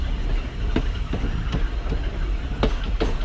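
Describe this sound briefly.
Alishan Forest Railway narrow-gauge train, hauled by a DL-41 diesel locomotive, running along the track: a steady low rumble with irregular clicks and clacks of the wheels over the rails.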